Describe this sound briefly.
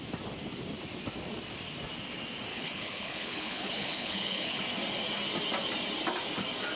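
Steam-hauled heritage train running with a steady rumble.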